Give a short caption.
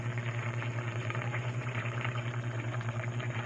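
Pot of pork and liver adobo simmering, a faint crackly bubbling, under a steady low hum.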